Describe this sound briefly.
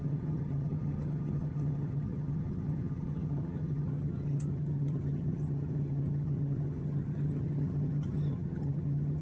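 Steady low cabin noise of an Airbus A340-300 airliner in its climb after takeoff: its four CFM56 turbofans and the airflow over the fuselage, heard from a window seat.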